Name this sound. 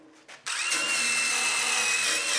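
wire wheel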